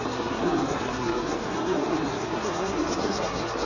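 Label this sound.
crayon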